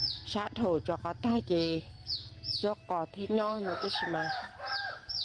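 Chicks peeping: short, high, falling peeps repeating about twice a second, heard under a person talking.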